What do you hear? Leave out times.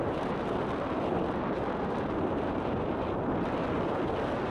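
Motorcycle riding steadily, its engine noise blended with wind rushing over the microphone into an even, unbroken noise.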